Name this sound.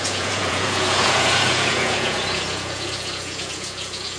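vehicle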